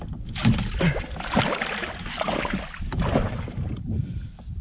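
Water splashing and knocks around a fishing kayak while a hooked pike is played, a few sharp ones spread over the first few seconds, over a low steady rumble.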